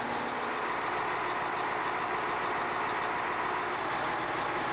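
A vehicle engine running steadily, with a constant rushing noise over it.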